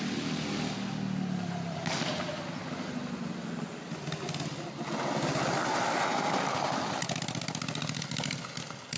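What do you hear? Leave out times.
Fuel-injected kart-cross engine running and revving as the kart drives around, its pitch rising and falling with the throttle.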